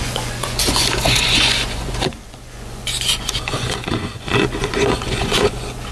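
Rustling, scraping and scattered clicks of movement and handling close to the microphone, with one sharper click about two seconds in, over a steady low hum.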